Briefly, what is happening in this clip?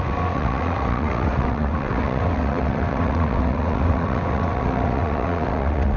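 GAZ-66 off-road truck's engine working hard under load as the truck climbs through mud.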